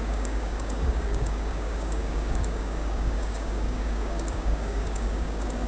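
Computer mouse clicking: light clicks in quick pairs, about one or two pairs a second, over a steady low hum.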